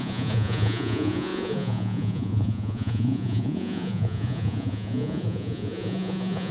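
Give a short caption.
MRF 140 pitbike's 140 cc four-stroke single-cylinder engine revving up and down over and over as it is ridden on a dirt trail.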